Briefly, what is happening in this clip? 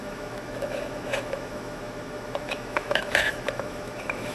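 Metal tools at work on a Yamaha Rhino's clutch as its halves are pried apart: scattered light clicks and clinks.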